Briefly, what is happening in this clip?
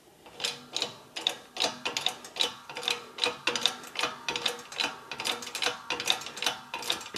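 Keyway broach being pressed through the bore of a steel drive sprocket in a hydraulic shop press.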